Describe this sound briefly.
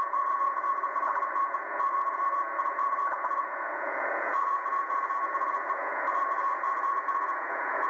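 Morse code on the 80-metre amateur band, received on a Tecsun PL880 shortwave radio in LSB mode: a strong keyed tone of about 1 kHz sending fast dots and dashes over steady band hiss.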